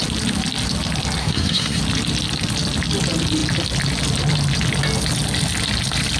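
Whole fish frying in hot oil in a wok over a wood fire: a steady sizzle with many small pops and crackles. There are a few sharper clicks near the end.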